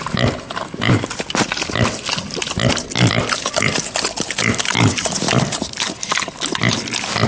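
Young wild boars grunting in short, irregular snorts while rooting for food, about one or two grunts a second. The sound cuts off abruptly near the end.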